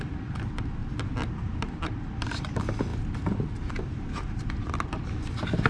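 Mitred wooden frame moulding pressed and shifted by hand in a corner clamp: scattered small clicks and creaks, irregular, over a steady low rumble.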